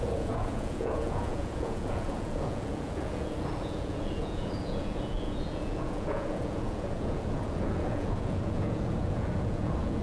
Giardini della Canapina, Via Canapina, Perugia, Italia - la cupa escalators
sounds of the escalators
22 May, ~16:00